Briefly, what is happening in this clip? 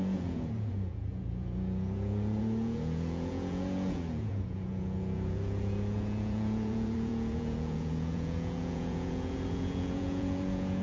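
Car engine heard from inside the cabin, accelerating through the gears.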